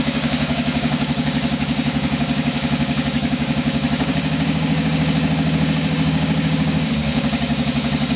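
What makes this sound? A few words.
diesel engine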